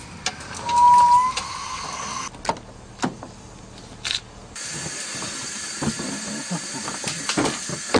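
Liquid nitrogen hissing as it is poured and boils off, with clicks and a brief loud high squeak about a second in. Then comes a steady hiss with knocks and clunks from the car door and seat, which cuts off abruptly. Near the end a small hatchback pulls away, its engine note rising steadily.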